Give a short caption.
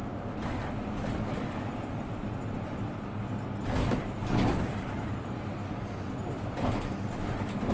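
Inside a Mercedes-Benz Citaro K C2 city bus under way: a steady engine hum and road noise.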